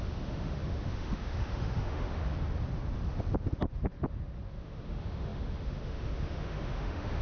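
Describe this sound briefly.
Airflow of a paraglider in flight rushing over the camera's microphone as steady, low wind noise.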